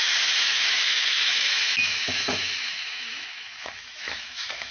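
Water poured onto sugar in a hot pan sizzling, a loud hiss that slowly dies away over a few seconds. From about two seconds in, a spoon clinks and scrapes in the pan as the sugar and water are stirred into syrup.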